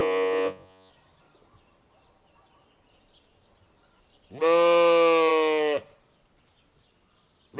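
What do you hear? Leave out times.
Sheep bleating.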